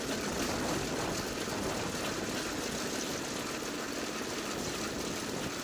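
DL2 motor draisine running along the rails, its engine and wheels making a loud, steady rattling drone with a fast, even pulse.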